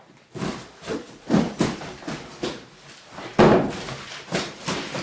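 A run of irregular thumps and knocks, about ten in all, the loudest about three and a half seconds in.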